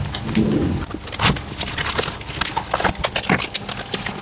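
Scattered light clicks and taps of hands handling paper and small pieces of tape while taping parchment paper down over a sketchbook page, the sharpest taps coming in a cluster about three seconds in.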